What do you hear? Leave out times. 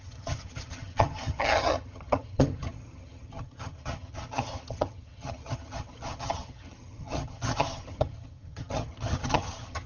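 Kitchen knife and hands peeling an onion on a plastic cutting board: irregular taps and scrapes of the blade on the board and dry rustles of papery onion skin being pulled off.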